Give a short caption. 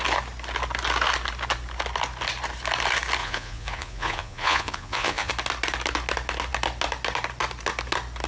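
A clear plastic package of craft jewels being squeezed and turned in the fingers: the plastic crinkles while the loose gems inside click against each other, in an irregular, fast run of crackles and small clicks.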